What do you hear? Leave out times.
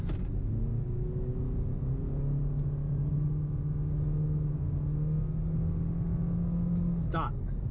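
Honda Clarity accelerating from a start in Econ EV mode, heard from inside the cabin.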